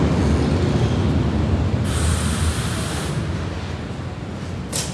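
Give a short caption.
Berlin U-Bahn small-profile train pulling into the station: a loud rumble of wheels and running gear that dies away as it slows to a stop.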